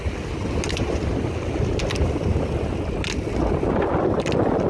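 Roller-ski pole tips striking the asphalt, sharp clicks in close pairs about every second as the skiers double-pole. Under them runs a steady rumble of wind on the microphone and road noise, which swells louder over the last second or so.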